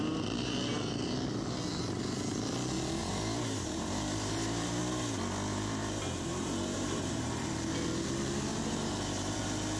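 Can-Am DS 450 sport quad's single-cylinder four-stroke engine running under way from the rider's seat, revving up and easing off several times as the throttle is worked.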